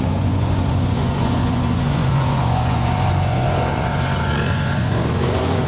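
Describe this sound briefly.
ATV engine running steadily.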